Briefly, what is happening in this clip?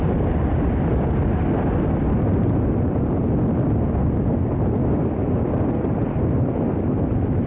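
Steady roar of jet airliner engines: a loud, even rumbling noise that neither rises nor fades.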